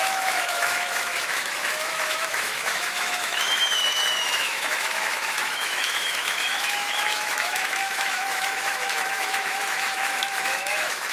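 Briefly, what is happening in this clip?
Theatre audience applauding at length, a dense, even clapping.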